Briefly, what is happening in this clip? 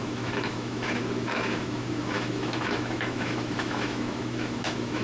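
A person chewing a crunchy sweet potato chip.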